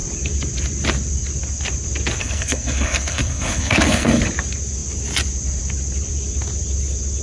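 Plastic drain pipe and fitting being handled and pushed together: scattered light knocks and scrapes, with one louder scrape about halfway through. A steady chorus of insects chirring runs underneath.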